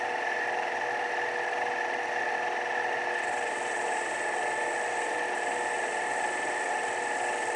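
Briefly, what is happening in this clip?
Mini lathe running steadily with a constant whine from its motor and gears while cutting an aluminum part.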